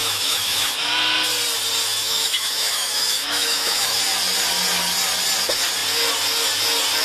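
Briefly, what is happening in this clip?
WORKPRO 20V cordless angle grinder running continuously with a flap disc pressed against steel, a steady grinding whine whose motor pitch dips and recovers as it is leaned into the metal.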